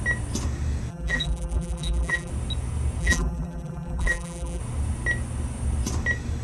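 Patient monitor beeping steadily, a short high beep about once a second, over a low steady hum.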